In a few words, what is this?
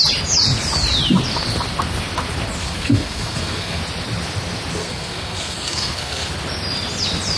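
bird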